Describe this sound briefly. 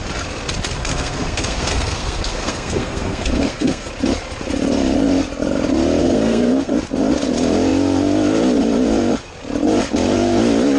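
Dirt bike engine revving up and falling back over and over, with many short drops where the throttle is cut or a gear is shifted, heard close up from a helmet camera while riding.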